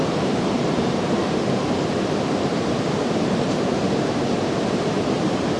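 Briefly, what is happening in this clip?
Steady rush of fast-flowing river water, an even noise that holds without a break.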